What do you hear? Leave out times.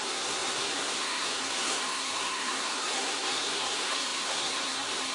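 Electric mixer-grinder dry-grinding coconut and spices without water.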